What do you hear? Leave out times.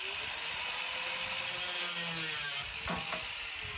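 Ryobi angle grinder cutting through plastic grille supports in several passes.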